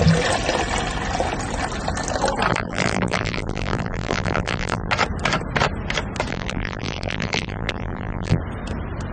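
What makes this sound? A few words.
water pouring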